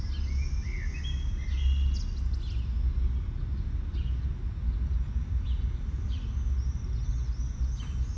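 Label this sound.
birds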